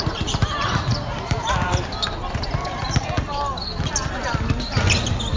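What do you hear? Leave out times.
Basketball dribbling and bouncing on an outdoor hard court: repeated short thuds throughout, mixed with players' and onlookers' voices calling out.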